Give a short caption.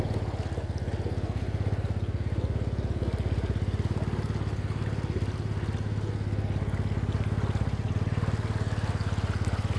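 2009 Suzuki Shogun RR moped engine idling with a fast, even putter.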